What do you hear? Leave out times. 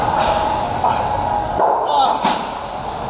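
Busy gym: background voices, with a few sharp thuds and clanks of weight equipment.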